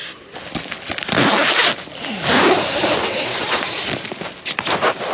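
Nylon tent door zip being pulled open in several rasping strokes, with the tent fabric rustling.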